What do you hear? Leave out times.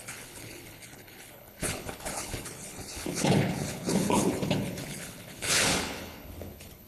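Blood pressure monitor cuff being wrapped around the upper arm: rustling and handling of the cloth cuff.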